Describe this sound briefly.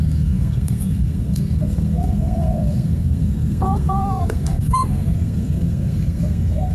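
Baby macaques giving soft, short cooing calls now and then.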